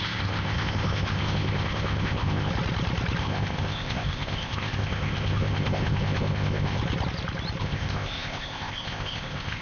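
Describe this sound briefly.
Small electric motor of a miniature water pump humming steadily while a thin stream of water pours from a tube and splashes into a plastic basin of water.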